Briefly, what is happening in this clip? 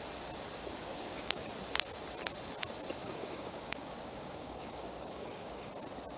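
Steady outdoor hiss and rustle in a pine wood.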